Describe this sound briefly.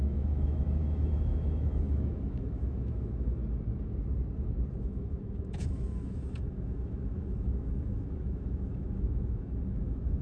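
Car driving along a road, heard inside the cabin: a steady low rumble of engine and tyres, with a few brief knocks along the way.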